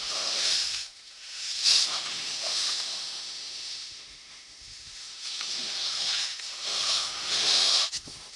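An elephant's hide scraping and rubbing against the trail camera at close range, heard as several rough, swelling scrapes. The loudest come about two seconds in and again near the end.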